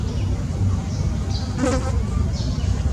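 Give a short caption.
Insects chirping in short, repeated high-pitched calls over a steady low rumble.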